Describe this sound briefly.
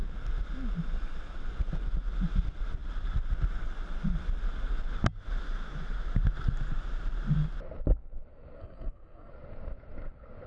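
Whitewater of a river rapid rushing loudly and steadily around a raft.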